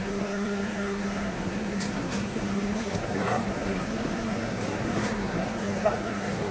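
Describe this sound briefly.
A steady low machine hum with a few faint clicks and light knocks.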